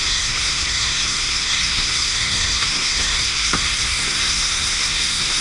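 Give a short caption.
Steady high-pitched chorus of night insects in the forest, like a sizzling hiss.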